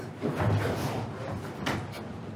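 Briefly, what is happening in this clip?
Inflatable sumo suits bumping and rustling as two wrestlers grapple and one goes down onto the padded mat, giving several dull thumps.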